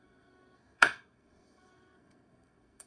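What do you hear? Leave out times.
A few sharp clicks and knocks of eggshell against glass as an egg is cracked on the rim of a glass for separating.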